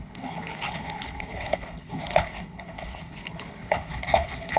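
Knife and fork cutting through a breaded chicken breast on a ceramic plate, the cutlery clinking sharply against the plate a few times in the second half.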